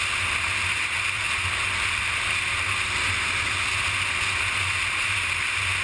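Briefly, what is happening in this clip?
Steady rush of wind over a motorcycle-mounted camera at freeway speed, with the Kawasaki ZX-6R's engine running at a steady cruise as a low rumble underneath.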